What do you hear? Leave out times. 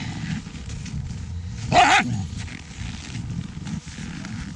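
Husky sled dogs playing on the snow.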